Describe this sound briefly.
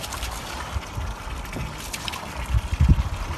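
Water from a garden hose spraying into a half-filled plastic kiddie pool, with splashing as a dog bites at the stream.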